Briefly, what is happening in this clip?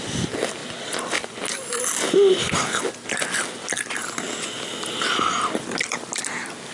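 Someone chewing crunchy chocolate-coated wafer balls from a Kinder Joy cup, faint irregular crunches and small clicks.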